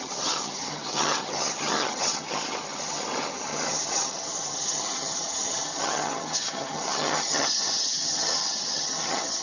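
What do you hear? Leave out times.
Gas torch flame burning with a steady hiss, heating the body of a seized steam-waggon dump valve to free it.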